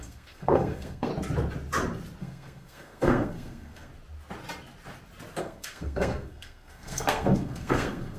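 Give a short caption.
Timber formwork being stripped from a cast concrete slab with a long steel pry bar.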